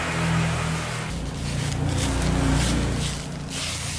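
Clear protective plastic film being peeled off a scooter windscreen: a rustling hiss that comes in uneven surges, with a short dip a little after a second in and another near the end.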